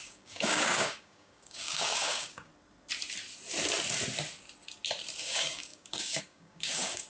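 Plastic sand moulds being picked up, slid and set down on a tabletop: a series of short rustling, scraping bursts with a few sharp clicks and brief pauses between.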